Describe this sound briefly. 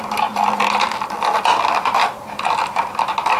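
Insulated copper wires and wire nuts being folded and pushed back into a blue plastic electrical box, with irregular clicks, scrapes and rustles of wire against the plastic.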